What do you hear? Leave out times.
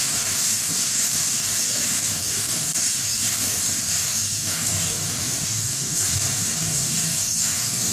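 Gas stove burner hissing steadily under a saucepan of milk, with a couple of light clicks.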